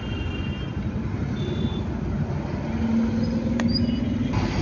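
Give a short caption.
Steady road and engine rumble heard from inside a moving car in traffic.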